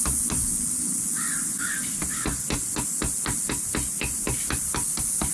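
Mallet tapping a metal punch against the gland end of a John Deere 148 loader's hydraulic lift cylinder, driving the gland in: a couple of taps early, then an even run of light taps about four a second through the second half. A crow caws twice about one and a half seconds in.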